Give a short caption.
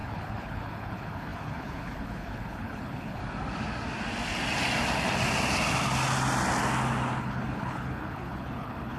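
A car passing on a wet street.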